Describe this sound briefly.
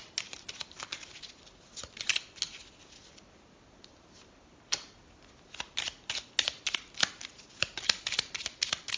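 A deck of oracle cards being shuffled by hand.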